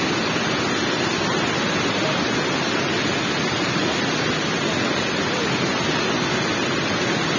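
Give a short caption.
Water rushing steadily in a cave: an even, unbroken rush with no separate splashes or drips.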